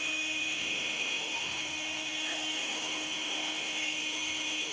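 Basketball game buzzer sounding one long, steady, harsh blast.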